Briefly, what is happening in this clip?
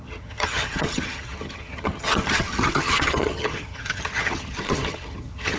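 Paper manuals and plastic packaging rustling and crinkling as they are handled and pulled from a cardboard box, with irregular crackles and sharp ticks.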